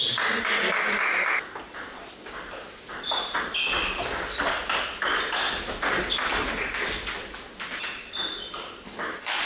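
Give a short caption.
Table tennis ball clicking in quick succession as it strikes the bats and the table during doubles rallies, with short high squeaks of shoes on the hall floor between strokes.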